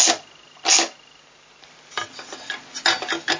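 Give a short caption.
Hand ratchet clicking in three short runs of rapid, evenly spaced clicks as bolts are tightened, with softer knocks and rubbing of plastic engine parts being fitted in between.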